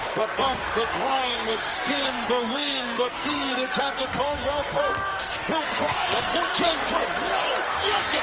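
Basketball game broadcast audio: arena crowd noise with a ball being dribbled and sneakers squeaking on the hardwood during live play, many short gliding squeaks through the whole stretch.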